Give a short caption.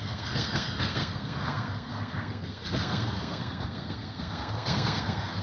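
Double-stack intermodal container train of well cars rolling past at close range.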